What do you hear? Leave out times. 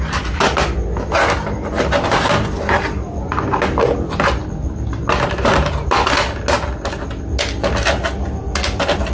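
Small parts being handled on a workbench: irregular clicks and rattles of LEDs and small metal hardware in clear plastic tubs, with the tubs and lid knocked and set down.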